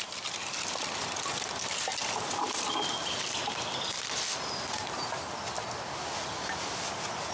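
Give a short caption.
Cut logs knocking and clattering together as an armful of firewood is carried and handled, with footsteps in leaf litter.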